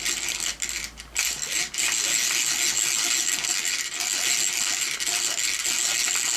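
Hand drill with a 3 mm bit drilling out rivets in metal. After a few clicks, it settles about two seconds in into a steady run of gear noise and the bit cutting.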